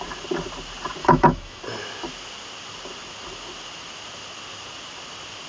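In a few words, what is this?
thread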